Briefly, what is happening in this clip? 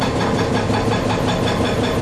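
Caterpillar 335 excavator's diesel engine running steadily under working load.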